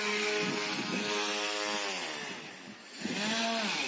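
Two 12-volt brushless (BLDC) thrust motors of a wire-hung model air train whining steadily, then winding down in pitch about halfway through; near the end they briefly rev up and fall away again.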